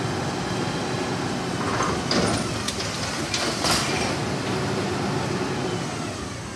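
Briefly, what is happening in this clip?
Autocar ACX front-loader garbage truck with a Heil body emptying a dumpster: the engine revs up to drive the hydraulic forks, which lift the container over the cab and lower it again. Several sharp metal bangs come as the dumpster is knocked and shaken out over the hopper.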